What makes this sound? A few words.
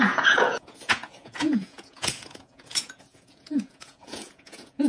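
eating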